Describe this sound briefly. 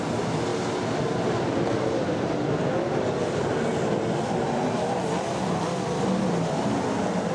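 Several winged sprint cars' V8 engines running together around a dirt oval, a steady loud din whose overlapping pitches waver up and down as the cars circle.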